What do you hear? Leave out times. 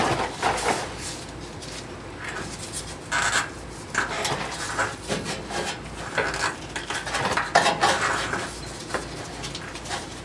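Gloved hands working rubber exhaust hangers onto the steel hanger rods of a 1994–97 Honda Accord's exhaust pipe: irregular short clinks, knocks and rubbing of metal and rubber.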